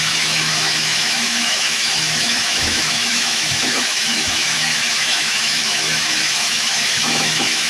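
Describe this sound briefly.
Aquarium air pump and filter running: a steady watery hiss with a low hum underneath that swells and fades.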